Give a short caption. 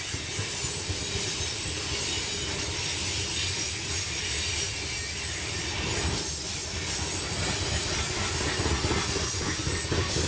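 TopGon coal gondola cars of a freight train rolling steadily past, steel wheels running on the rails.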